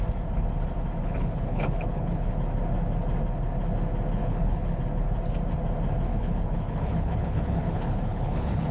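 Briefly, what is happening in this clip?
Semi-truck's diesel engine running steadily as the truck rolls slowly, a constant low rumble with a steady drone over it, heard from inside the cab.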